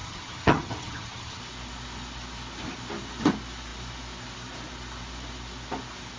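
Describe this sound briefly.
Steady sizzling from a pan on a lit gas burner, broken by a few scattered knocks and clatters.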